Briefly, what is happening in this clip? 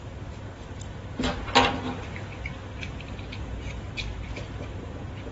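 Small plastic mold parts being handled and fitted together.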